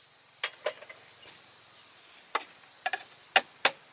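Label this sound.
mallet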